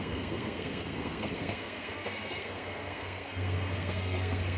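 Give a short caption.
Passenger train coaches rolling along the platform track as the train pulls out, with wheel squeal whining over the rolling noise.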